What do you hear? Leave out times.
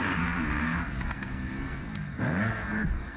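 A vehicle engine revving up and down over and over.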